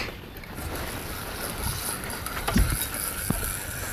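Handling noise from a wooden-framed landing net with a netted rainbow trout in it on a boat: a brief rustle at the start, then a low steady background with two light knocks, less than a second apart, in the second half.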